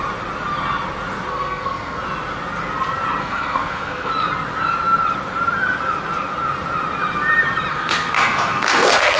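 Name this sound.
audience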